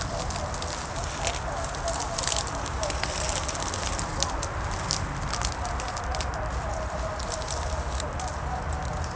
cracking brush action, Polesie, Łódź, Poland - cracking brush action, Polesie, ?ód?, Poland
the sound of walking through dead brush made during a sound workshop in Lodz organized by the Museum Sztuki.
4 April